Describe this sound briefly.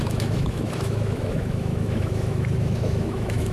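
Boat engine running steadily under way, with wind buffeting the microphone.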